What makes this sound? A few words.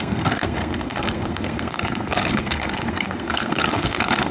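plastic bag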